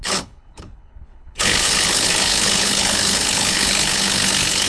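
Ryobi impact wrench undoing a long 18 mm suspension bolt that has already been broken loose with a breaker bar. There are two short trigger blips, then from about one and a half seconds in it runs flat out, loud and continuous, while the bolt spins out.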